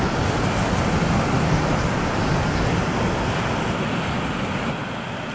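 Computer playback from Finale notation software: a dense, hissing wash of overlapping sampled notes packed too tightly to be heard one by one, slowly fading.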